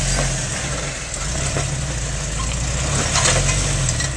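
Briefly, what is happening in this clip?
Jeep Wrangler engine running at low revs as it crawls over boulders, with its speed rising and falling slightly.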